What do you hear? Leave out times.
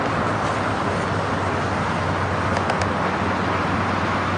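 Distant traffic: a steady, even hiss with a low hum underneath.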